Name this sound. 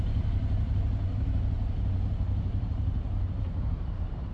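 motorcycle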